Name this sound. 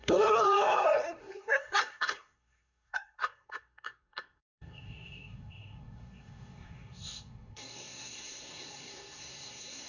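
laughter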